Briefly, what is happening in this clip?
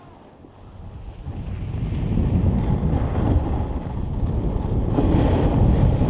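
Wind rushing over an action camera's microphone as a snowboard slides fast down groomed snow.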